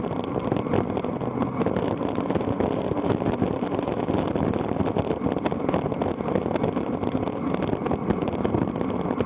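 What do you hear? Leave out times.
Steady wind noise buffeting the microphone of a camera riding on a bicycle as it descends fast, with a fine crackle running through it.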